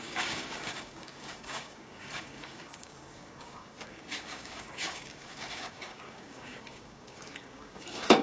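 Hands pressing zucchini slices into a bowl of cracker crumbs and setting them on a paper-towel-lined plate: scattered soft rustling and crunching of the dry crumbs, with one louder sharp knock near the end.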